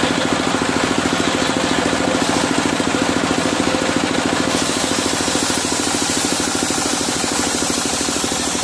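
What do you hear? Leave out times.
Single-cylinder diesel engine of a mobile circular sawmill running steadily, driving the saw.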